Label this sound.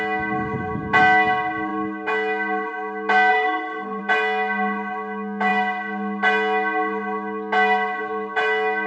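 church bell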